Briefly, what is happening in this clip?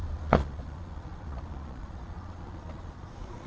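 Outdoor wind rumbling on the microphone, with occasional knocks as wooden hive boxes are handled.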